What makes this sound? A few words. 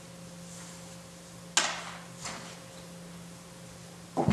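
crate door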